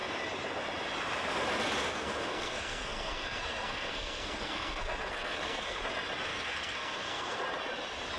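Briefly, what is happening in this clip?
Freight train tank cars rolling past at speed with a steady, loud noise of wheels running on the rails.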